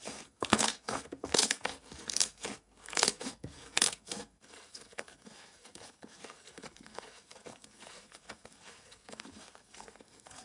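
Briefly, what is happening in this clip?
Thick white slime squeezed, pressed and torn apart by hand, giving clusters of sharp clicks and pops.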